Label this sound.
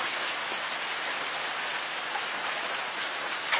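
hiss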